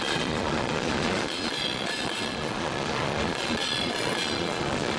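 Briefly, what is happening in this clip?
Freight wagons of a passing train, empty timber flatcars and open gondola cars, rolling by close at speed.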